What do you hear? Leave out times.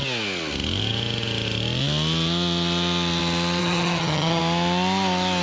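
Chainsaw cutting wood.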